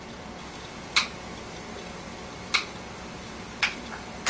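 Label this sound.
computer keyboard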